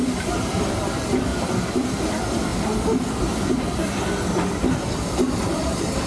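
Steady running noise of a small steam locomotive and its open passenger carriage rolling along the track, heard from the carriage behind the engine.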